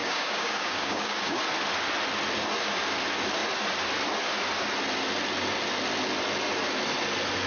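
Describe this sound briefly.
Alfa Romeo 155 DTM racing V6, breathing through open intake trumpets, running steadily at a constant engine speed.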